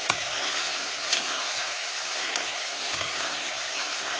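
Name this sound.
frying food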